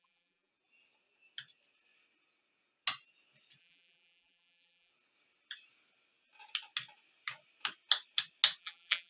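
Metal spoon clicking and scraping against ceramic serving bowls while scooping pico de gallo into guacamole. A few separate clicks at first, then a quick run of about three clicks a second near the end.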